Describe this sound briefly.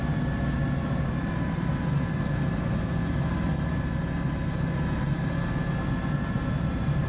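Small Kubota tractor's diesel engine running steadily under load while driving a front-mounted snowblower, heard from inside the cab, with a steady high whine over the low engine drone.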